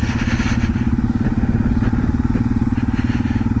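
Yamaha TW200's air-cooled single-cylinder four-stroke engine running steadily at low speed, heard from the rider's seat.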